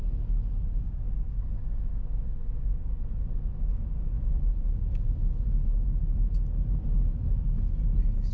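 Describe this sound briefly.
Steady low rumble of a car on the move, heard from inside the cabin: engine and tyre noise.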